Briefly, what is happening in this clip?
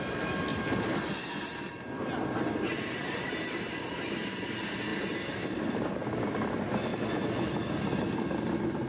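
Freight cars rolling past on steel wheels: a steady, dense rumble of wheels on rail, with thin high-pitched wheel squeals that come and go. The cars are centerbeam flatcars loaded with lumber.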